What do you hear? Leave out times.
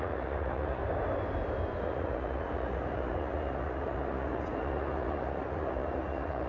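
Military fighter jets taking off: loud, steady jet engine noise with a deep rumble.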